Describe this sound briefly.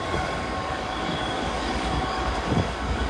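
Freightliner Class 66 diesel locomotive 66605, with its two-stroke V12 engine running, passes hauling a train of container wagons. Wheels roll steadily on the rails under a faint steady squeal.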